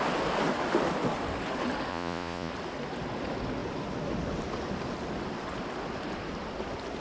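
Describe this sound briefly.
Small sea waves washing and splashing against the concrete tetrapods of a breakwater, a steady rushing wash, with wind buffeting the microphone.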